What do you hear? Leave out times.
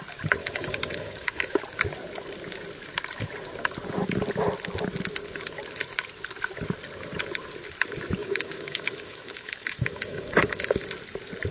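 Underwater sound picked up by a camera swimming over a coral reef: scattered sharp clicks and crackles.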